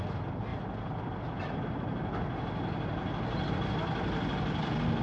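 Motor vehicle engine and road noise, a steady dense rumble, with a low engine note rising slightly near the end.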